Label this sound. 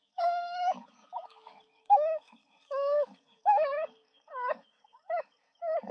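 baby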